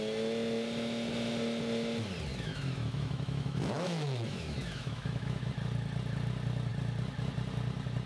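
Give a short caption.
2013 Triumph Speed Triple's 1050 cc three-cylinder engine idling through a Lextek SP1 aftermarket silencer. It is revved in quick throttle blips that rise and fall back to idle: three blips.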